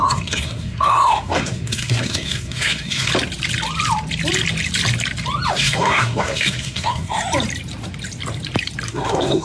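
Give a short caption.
Water splashing and sloshing in a plastic basin as hands swish and rinse lettuce leaves in a sink, with drips as the leaves are lifted out.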